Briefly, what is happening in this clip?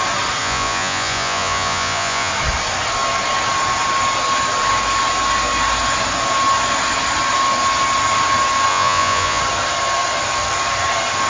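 Handheld hair dryer blowing steadily on long wet hair, a constant rush of air with a thin, steady whine from its motor.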